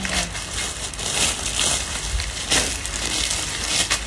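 Clear plastic garment bags and clothing crinkling and rustling as they are handled, in irregular rustles with one sharper crackle a little after the middle.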